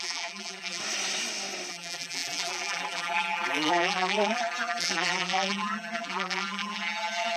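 Rally car engine lifting off as it brakes into a gravel corner, its note falling, then revving hard and climbing as it accelerates away, with a few sharp cracks at the gear changes.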